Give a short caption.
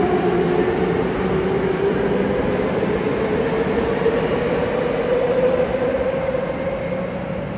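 Subway train pulling out of the station: its traction motors give a whine that rises steadily in pitch as it accelerates over a rumble of wheels.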